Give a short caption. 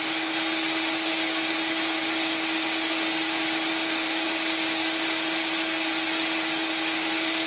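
Countertop blender running loud on a thick load of frozen strawberries, fruit and milk.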